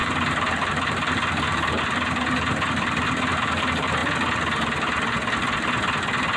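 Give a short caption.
Doosan Daewoo wheeled excavator's diesel engine running steadily throughout, its pitch rising and falling a few times as it works the boom and bucket. The machine is stuck in loose earth and is labouring to free itself.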